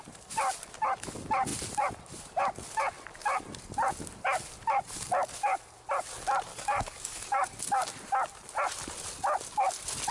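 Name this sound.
beagle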